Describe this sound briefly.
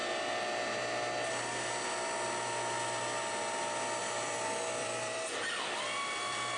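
Press brake running under load as its punch bends a 1/4-inch 6061 aluminum flat bar, with a steady whine over a low hum.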